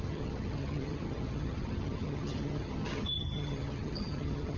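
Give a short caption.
Star Ferry's engine running steadily on board, a low drone.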